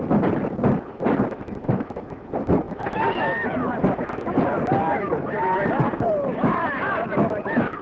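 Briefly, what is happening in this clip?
Repeated revolver and rifle gunshots over wordless shouting and yelling voices, in a battle scene on an early-1930s film soundtrack.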